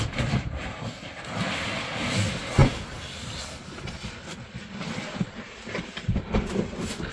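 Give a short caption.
A large white roofing sheet rustling as it is unrolled and dragged across a steel roof frame, with irregular knocks and bumps against the frame.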